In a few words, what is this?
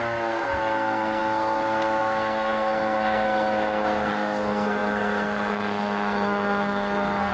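airplane engine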